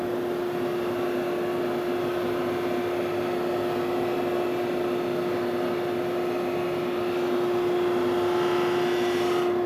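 Powermatic 22-44 drum sander running together with the shop dust collector: a steady machine hum with a clear held tone, as a board feeds under the sanding drum on the conveyor. A scratchy sanding sound swells near the end and cuts off suddenly about nine and a half seconds in as the board clears the drum.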